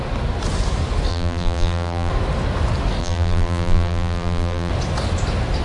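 Outdoor ambience: a steady low rumble with a few faint, brief bird chirps scattered through it.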